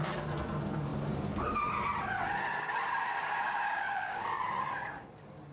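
A Pontiac GTO drift car's V8 running with a steady low note, then tyres squealing loudly for about three and a half seconds, the squeal wavering in pitch before it cuts off suddenly.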